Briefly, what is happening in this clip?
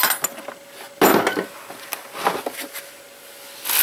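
Scattered clicks and knocks of handling.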